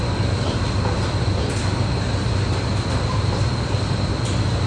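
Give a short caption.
Steady low machine hum with a thin, steady high whine above it, consistent with a pig barn's ventilation fans running. A few faint clicks of metal are heard now and then.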